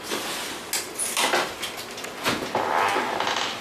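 A few sharp clicks and knocks, with a short rustling stretch near the end, as kitchen doors and fixtures are handled in a small room.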